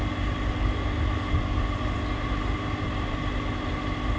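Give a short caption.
Steady background hum made of a low rumble and several constant tones.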